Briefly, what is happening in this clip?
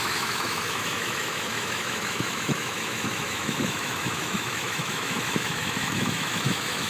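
1999 Ford F-350's 7.3-litre Power Stroke V8 turbo-diesel idling steadily.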